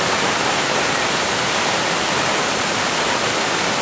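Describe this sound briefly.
Waterfall.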